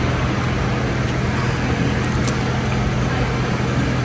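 A steady low mechanical hum with a constant pitch over an even background rush. A few faint high ticks come about halfway through.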